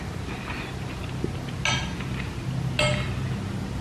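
Two light clinks of a metal fork against a plate, about two seconds and three seconds in, each with a brief ring.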